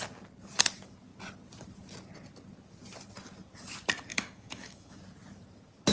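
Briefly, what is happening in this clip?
Trading cards and foil pack wrappers being handled: scattered short rustles and clicks as a pack is opened and the cards are slid and sorted.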